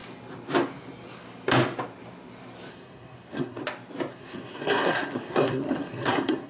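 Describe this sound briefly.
Desktop computer case cover being fitted back onto its chassis: a run of irregular clacks, knocks and scrapes as the cover is worked down and slid into place.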